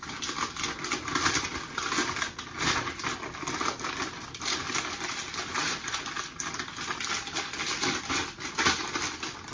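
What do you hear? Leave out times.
Crinkling and rustling of MRE plastic pouches being handled and worked into the flameless ration heater bag.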